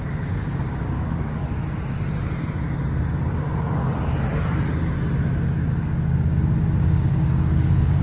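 Diesel locomotive engine drone from an approaching freight train not yet in sight, a steady low hum that grows slowly louder.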